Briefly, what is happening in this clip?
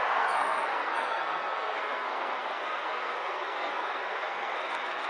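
Steady hiss of road traffic.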